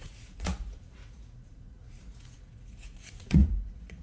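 Trading cards being handled and flicked through by hand in soft clicks and rustles, with a light knock a little under a second in and a sharp thump on the desktop about three and a half seconds in, the loudest sound.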